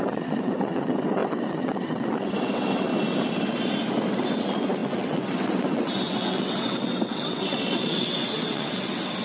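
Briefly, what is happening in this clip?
Steady engine and road noise of a motorcycle being ridden along the road.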